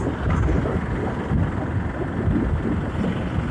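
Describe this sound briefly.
Wind buffeting the microphone on a moving motorcycle, over the running of the bike and the surrounding traffic.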